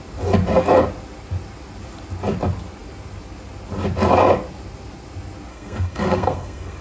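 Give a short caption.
Kitchen knife slicing cherry tomatoes on a wooden cutting board.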